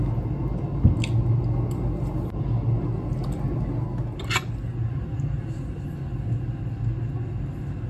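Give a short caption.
Fork and spoon clinking against a china plate during a meal.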